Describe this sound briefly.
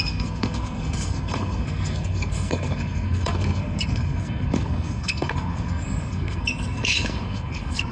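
Tennis ball struck back and forth with rackets in a volley rally at the net.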